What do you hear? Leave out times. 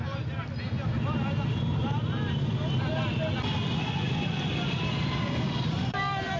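Many motorcycle and vehicle engines running together at a slow rally pace, a steady low rumble.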